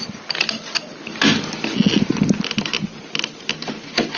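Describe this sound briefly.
Scattered small clicks and scrapes of a blade working at the metal legs of a tactile push-button switch on a circuit board.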